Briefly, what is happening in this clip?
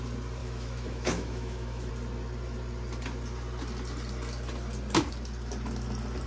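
Top-load washing machine being set and started.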